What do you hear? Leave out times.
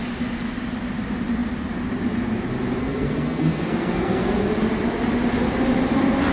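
Numbered-series (81-717/714) metro train pulling out of the station.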